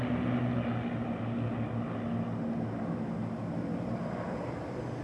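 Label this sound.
airplane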